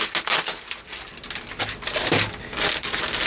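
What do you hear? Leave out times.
Clear plastic bag crinkling and rustling in irregular bursts as it is pulled open and worked off a model airplane's fuselage.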